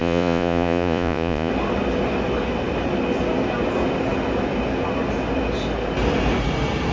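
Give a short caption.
Taipei Metro Bannan line train running, heard from inside the car: a steady rumble of wheels and running gear with a faint steady whine.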